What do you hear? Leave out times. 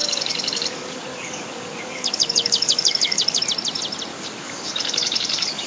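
Marsh ambience.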